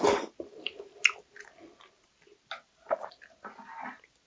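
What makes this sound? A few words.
slurping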